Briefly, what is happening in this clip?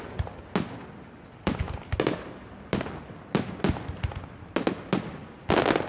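Aerial fireworks shells bursting in a steady series of sharp bangs, each trailing off briefly.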